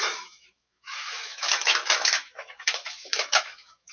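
A short rush of running water ends about half a second in. Then a thin plastic bag crinkles and rustles in a run of short, crackly bursts.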